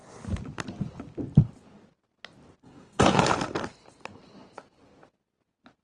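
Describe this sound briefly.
A foil bag of Takis crinkling as it is handled right against the microphone.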